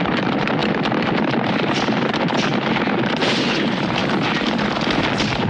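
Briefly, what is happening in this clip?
Film battle soundtrack: a dense, continuous din of gunfire and blasts.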